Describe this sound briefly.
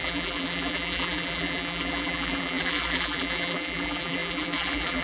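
TIG welding arc running steadily on an aluminum BMW S50 cam tray as filler rod is fed in to build up weld material.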